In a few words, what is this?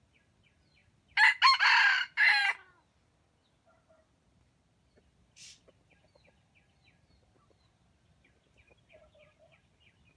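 rooster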